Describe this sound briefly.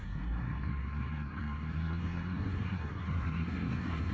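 Wheel loader's heavy diesel engine running hard with a deep, steady rumble.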